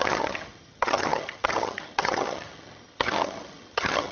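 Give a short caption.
Gunshots from two shooters alternating rifle and pistol fire while advancing.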